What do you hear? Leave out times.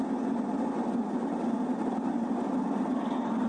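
Steady engine and road noise of a car driving, picked up by a dashcam inside the cabin.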